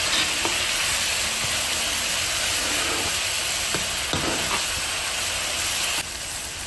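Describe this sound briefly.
Tomato chutney sizzling in a frying pan while a spoon stirs it, with a few light clicks of the spoon against the pan.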